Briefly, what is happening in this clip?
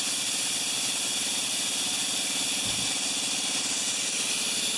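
Electric wheelbarrow air compressor running, its motor turning the belt-driven pump with a steady hum.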